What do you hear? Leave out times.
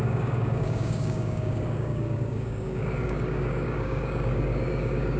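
Solaris Urbino 12 city bus driving, heard from inside: a steady low drone from the drivetrain, with a whine that rises and falls as the bus speeds up and slows.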